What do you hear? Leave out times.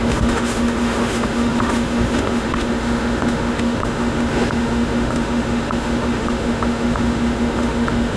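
A young horse's hooves clicking lightly and irregularly on a concrete walk, over a steady low hum.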